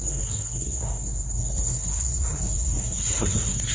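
Steady high-pitched drone of an insect chorus, over a low steady rumble.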